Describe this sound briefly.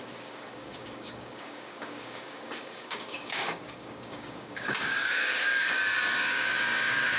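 Grooming scissors snipping in scattered short clicks.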